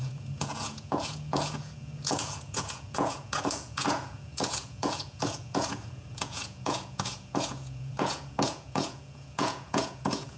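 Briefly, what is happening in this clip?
Spyderco Native 5 folding knife slicing spring onions on a cutting board.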